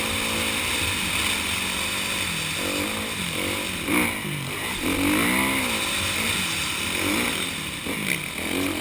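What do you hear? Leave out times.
Kawasaki KX450F dirt bike's single-cylinder four-stroke engine, heard from on the bike, revving up and falling back again and again as it is ridden hard through sand.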